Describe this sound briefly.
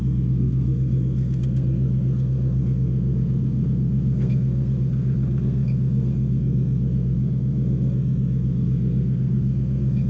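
Toyota 1UZ-FE VVTi 4.0-litre V8 idling steadily at about 750 rpm.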